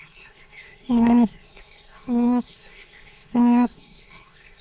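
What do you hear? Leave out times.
Scattered bird chirps and whistles.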